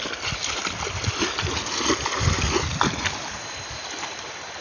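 Water splashing and sloshing around legs wading through a shallow river, in irregular bursts that are busiest in the middle, over the river's running water.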